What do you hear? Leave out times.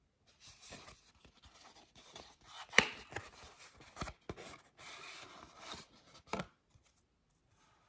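Paper photo-card envelope being opened by hand and the thin cards slid out and leafed through: dry rustling and scraping of card and paper in short patches.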